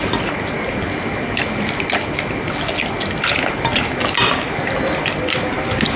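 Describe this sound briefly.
Eggs cracked into a pot of churro choux dough.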